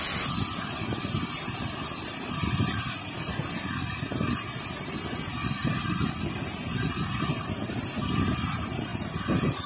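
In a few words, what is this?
angle grinder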